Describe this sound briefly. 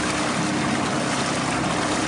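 Wide-beam narrowboat's inboard engine running after a cold start, with its wet exhaust outlet at the stern spitting water and vapour into the canal with a splashing sound.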